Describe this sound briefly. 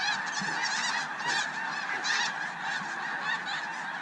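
A huge flock of snow geese calling in a dense, continuous chorus of honks as they fly overhead.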